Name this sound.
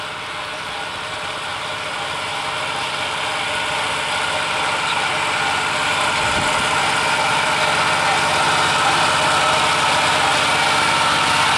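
engine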